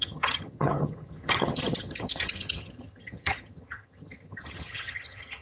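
A plastic bait cage and the wet mesh of a collapsible crab trap being handled as the cage is fixed inside: a quick run of small clicks and taps about one and a half seconds in, then a soft rustle near the end.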